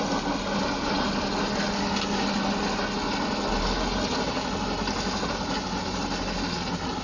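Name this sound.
tractor mower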